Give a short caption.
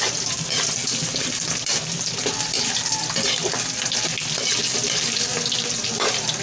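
Tuyo (dried salted fish) frying in shallow oil in a metal wok: a steady sizzle full of sharp crackles, with a metal spatula scraping and knocking against the wok now and then as the fish are turned.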